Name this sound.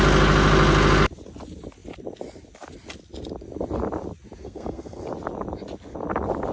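tractor engine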